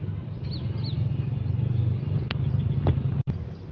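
A low, steady engine hum. A bird gives two short falling chirps about a second in, and two sharp clicks come in the second half.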